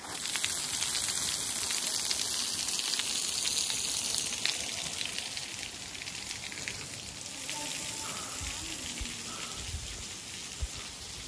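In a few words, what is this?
running water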